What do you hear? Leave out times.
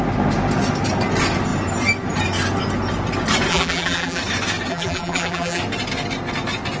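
Bulldozer's diesel engine running steadily under load, with frequent clanking and knocking from its steel tracks and the stone it pushes.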